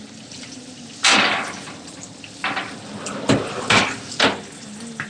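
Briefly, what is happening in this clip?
Kitchen handling sounds: scattered knocks and clinks of cookware and utensils.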